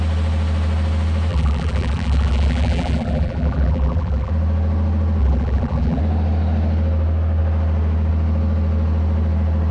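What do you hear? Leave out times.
Ursus 1214 tractor's diesel engine running steadily under load as it pulls a plough, heard from inside the cab.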